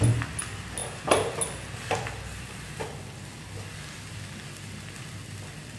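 Wooden spatula knocking and scraping against a non-stick wok as boiled, mashed tapioca is stirred into frying onions and chilies, over a faint sizzle. The knocks come thick over the first three seconds, then the stirring goes quieter.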